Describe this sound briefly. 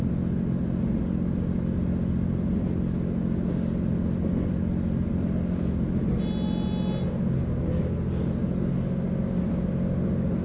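Steady drone inside a JR Hokkaido H100 diesel-electric railcar under way: its diesel engine and running gear.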